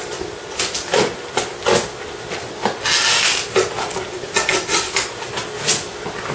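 Kitchen handling sounds: a scattered series of light clicks and knocks from utensils and containers, with a brief hiss about two and a half seconds in.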